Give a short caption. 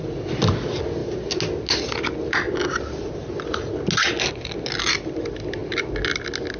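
Scattered sharp clicks and light metallic taps from a small tin of wet cat food being handled over a ceramic food bowl.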